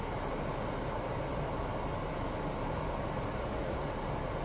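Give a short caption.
Steady rushing noise heard from inside a car's cabin as it sits in a flooded street.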